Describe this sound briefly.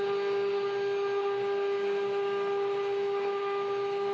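Multi-spindle CNC wood router with its spindles running, a steady high-pitched whine with overtones, as the bits carve into wooden boards.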